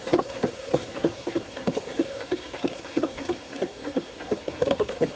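Lemon halves being twisted by hand on a plastic manual citrus juicer, the fruit grinding against the ribbed reamer cone in quick, rhythmic strokes, about four a second.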